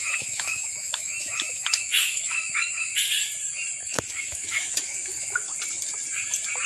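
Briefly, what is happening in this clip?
Frogs calling at night in a swamp: many short croaking notes in quick series, overlapping in a chorus, over a steady high-pitched drone.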